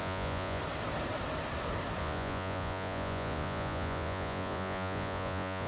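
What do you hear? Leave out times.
Steady rush of flowing water, an even hiss that neither rises nor falls.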